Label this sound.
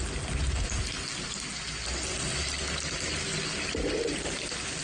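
frying potatoes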